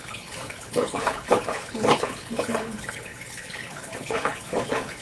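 Aqueon manual gravel-vacuum siphon drawing aquarium water through its tube and hose, with irregular gurgles and clicks.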